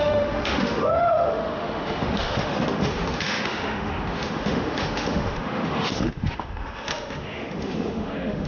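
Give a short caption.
Hockey sticks clacking and knocking against each other and the plastic sport-court floor.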